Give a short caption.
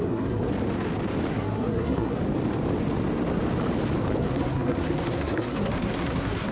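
Steady rush of wind on the microphone of a moving Tufan Istiqlal 250 motorcycle, with its engine running underneath.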